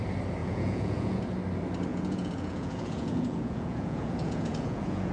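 Steady low drone of engines idling, holding an even pitch, with a few faint clicks about four and a half seconds in.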